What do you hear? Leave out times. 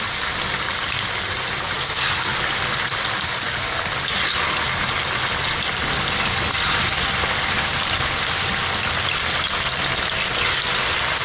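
Chicken pieces deep-frying in hot oil, a steady sizzle with crackling as more pieces are dropped in.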